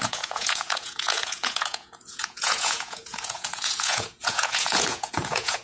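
A SportKings trading-card pack wrapper being torn open and crumpled in the hands: irregular crinkling and crackling, with louder bursts about halfway through and again near the end.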